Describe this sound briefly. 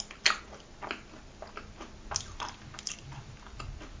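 Close-miked chewing of a macaron: soft crunching with many wet mouth clicks and smacks.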